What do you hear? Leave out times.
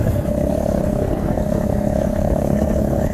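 Cruiser-style motorcycle's engine running steadily while riding along at an even speed, its drone holding one pitch. There is a low rumble of wind on the microphone.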